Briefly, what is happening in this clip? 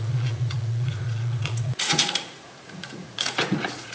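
A plastic wire tie being fastened around a brake caliper hung in a wheel well: several clusters of small ratcheting clicks and rustles of hands on the metal parts.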